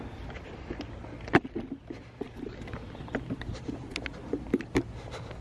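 Footsteps on a concrete sidewalk: a string of irregular light knocks, with a sharper one about one and a half seconds in, over a faint steady low hum.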